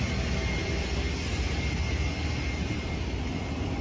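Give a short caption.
Steady cabin noise of a Boeing airliner: a low rumble and hiss.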